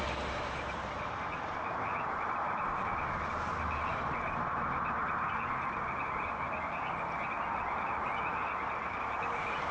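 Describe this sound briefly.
Steady, high-pitched chorus of calling frogs.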